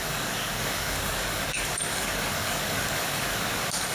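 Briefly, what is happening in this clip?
A sharp click.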